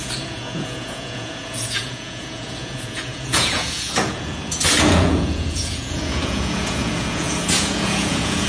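JBJ-7 quilt and pillow rolling machine running as a quilt is drawn in and rolled: a steady low motor hum, broken by several short, loud rushes of noise, the loudest about four and a half seconds in.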